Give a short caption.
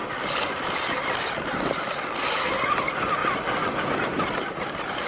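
Traxxas Summit RC truck's electric motor and drivetrain whining as it drives through dry grass over rocky ground, with grass brushing and stones knocking against the body, heard from its onboard camera.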